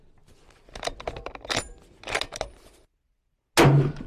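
Weatherby Vanguard Talon bolt-action rifle in .300 Win Mag: the bolt is worked with a run of small metallic clicks and clinks, then a single loud shot near the end.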